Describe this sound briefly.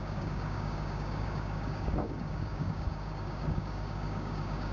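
Caterpillar 3126 six-cylinder turbo diesel idling steadily with the PTO engaged, driving the hydraulic pump for the Hiab knuckle-boom crane as the boom is unfolded from its control valve levers; a steady whine sits over the engine.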